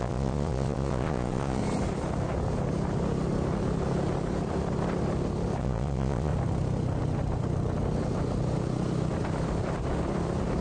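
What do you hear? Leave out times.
Motorcycle engine running at a steady cruising speed, with wind and road noise on the microphone.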